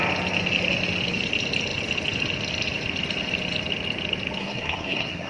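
Diesel fuel pouring steadily from a pump hose into a barge's steel fuel tank as the tank nears full, with a low steady hum underneath.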